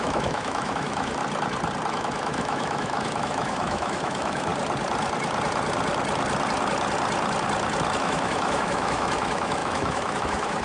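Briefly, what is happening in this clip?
A Caterpillar D8's two-cylinder petrol pony engine running at a steady speed.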